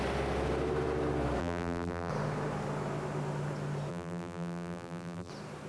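A motor vehicle driving past. Its engine hum is loudest about half a second in, drops in pitch as it goes by, and then fades away.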